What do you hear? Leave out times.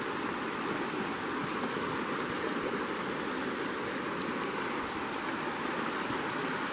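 Shallow river riffle: water rushing steadily over and between rocks.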